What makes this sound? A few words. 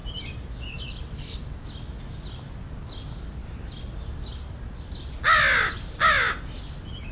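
crow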